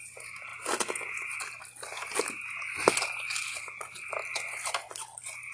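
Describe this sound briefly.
Raccoons faintly crunching and chewing dry food such as Cheerios, cookies and peanuts, with many small clicks.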